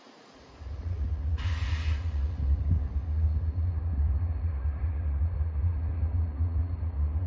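BNSF diesel locomotives' engines rise to a deep, steady rumble about half a second in as the light engine consist moves slowly. A short hiss of air comes about a second in.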